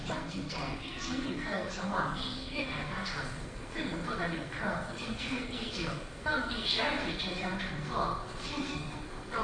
桃園高鐵站, Taiwan - In the station hall
In the station hall, Station Message Broadcast, trunk
Binaural recordings, Sony PCM D100+ Soundman OKM II